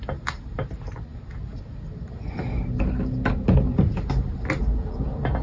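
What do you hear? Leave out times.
Cardboard jigsaw puzzle pieces being handled and set down on a table: scattered light clicks and taps over a low steady hum.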